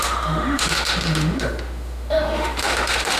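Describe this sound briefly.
Rapid plastic clicking and clattering from a Hungry Hungry Hippos game, its hippo levers and plastic marbles knocking on the plastic board, with low voices among the clicks.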